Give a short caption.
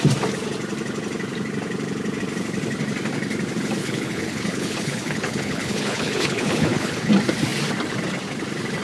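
Four-wheel-drive vehicle's engine running steadily, heard from inside the cabin while driving off-road.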